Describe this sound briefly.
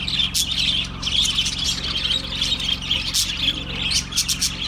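A large flock of budgerigars chattering continuously, a dense mass of overlapping calls with many short sharp chirps.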